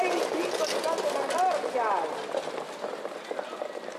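A raised voice calling out for about two seconds, then fading into quieter open-air noise with faint light ticks.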